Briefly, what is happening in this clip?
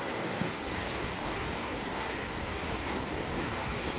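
Whitewater rapids of the Kern River at high snowmelt flow, rushing steadily over boulders.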